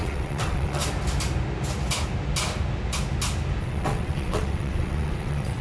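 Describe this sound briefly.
Scattered light clicks and knocks, irregularly spaced, from hand work on a wooden drop-ceiling frame overhead, over a steady low rumble.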